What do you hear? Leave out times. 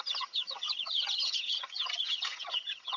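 A flock of chickens and young chicks calling at once: many high-pitched cheeps mixed with hens clucking.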